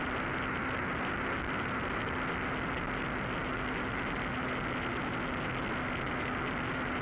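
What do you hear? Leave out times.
Mosquito NRG powered hang-glider harness's small two-stroke engine and propeller running steadily at cruise power in flight, a constant drone mixed with rushing wind noise.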